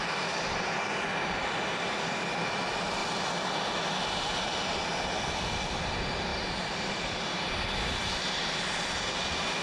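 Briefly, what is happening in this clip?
Two Pratt & Whitney JT15D turbofan engines of a Beechcraft 400A business jet running at taxi power: a steady jet whine with several high whistling tones over a hiss.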